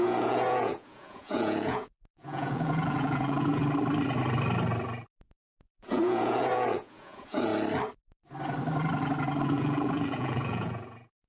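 Brown bear roaring and growling in four loud calls with short silences between: a shorter call broken in the middle, then a longer steady growl, and the same pair again about five and a half seconds in.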